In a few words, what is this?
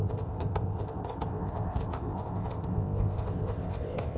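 skipping rope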